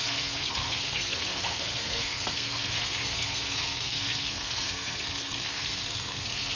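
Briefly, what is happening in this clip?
Chicken wings deep-frying in hot oil under a mesh splatter screen: a steady, even sizzle.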